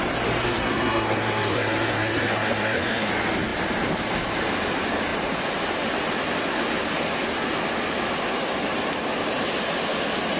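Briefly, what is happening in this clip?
Car-carrier freight train passing close by: a steady rolling rumble and rush of wheels on rail.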